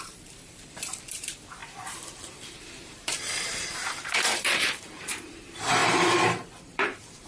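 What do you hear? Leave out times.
Plastic fibre-optic splitter tray and box being handled.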